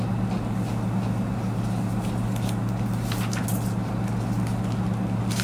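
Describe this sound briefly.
Paper and plastic rustling and crinkling as the backing is peeled off an adhesive shipping label and the label is handled over a plastic courier envelope. The crackles are scattered.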